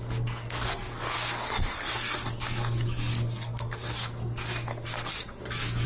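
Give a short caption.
Rustling and scraping from a handheld camera being carried while walking on carpet, over a steady low hum.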